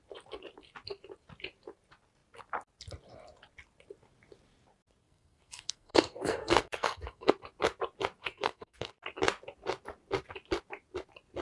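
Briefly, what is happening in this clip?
Close-miked biting and chewing of a whole Korean blood sausage (sundae) in spicy stir-fry sauce: a steady run of mouth clicks and chews.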